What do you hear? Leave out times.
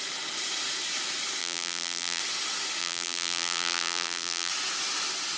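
Oxy-acetylene cutting torch hissing steadily as its cutting-oxygen jet burns through 10 mm steel plate.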